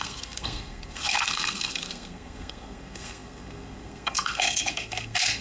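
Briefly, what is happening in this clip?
Hard 3D-printed plastic parts of a small siren clicking and rattling against each other as they are handled, with the rotor pulled out of its slotted housing, in four short clattery bursts. The siren is not being spun.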